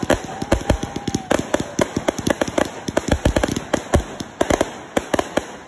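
Consumer aerial fireworks firing in quick succession: a dense, irregular string of sharp bangs and crackles from shots launching and bursting overhead. The bangs thin out and stop near the end.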